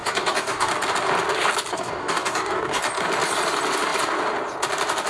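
Rapid automatic rifle fire from a film's shootout soundtrack: bursts of many shots a second with no break long enough to be silence.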